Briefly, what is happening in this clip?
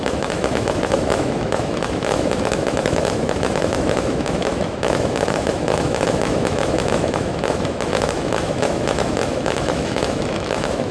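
Aerial fireworks display.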